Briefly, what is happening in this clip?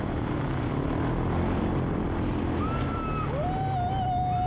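An engine runs steadily under heavy wind noise on the microphone.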